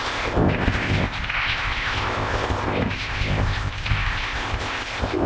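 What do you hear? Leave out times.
Skis scraping and carving over packed snow on a fast downhill run, mixed with heavy wind buffeting the microphone.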